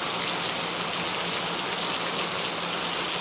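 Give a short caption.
Steady, even rain falling on a surface, a constant hiss without breaks, with a faint steady low tone underneath.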